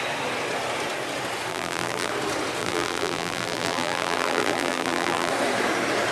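Model diesel locomotive, an LS-Models Bm 6/6, running along layout track: a steady rolling rumble and hiss from its motor and wheels on the rails, with a few faint clicks over rail joints and points.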